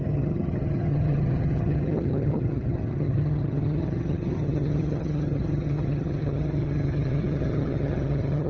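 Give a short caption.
An engine running with a steady low hum that slowly fades.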